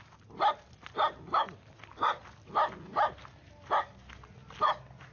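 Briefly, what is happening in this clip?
A dog barking over and over: short sharp barks, irregularly spaced, sometimes in quick runs of three or four.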